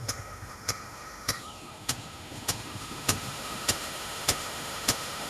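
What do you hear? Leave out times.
Impact sprinklers watering a grass pitch.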